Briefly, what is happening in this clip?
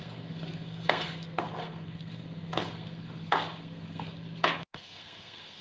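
Metal spatula stirring and scraping a thick masala paste with jackfruit seeds around a metal pan, about eight irregular scrapes over a steady low hum.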